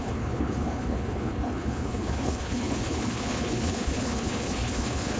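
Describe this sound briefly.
Marinated beef short ribs sizzling on a hot kamado grill grate: a steady hiss over a constant low rumble.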